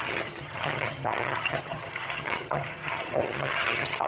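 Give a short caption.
Gloved hand mixing sliced potatoes and onion into a wet gram-flour batter in a bowl: irregular soft squishes and light taps, over a faint steady low hum.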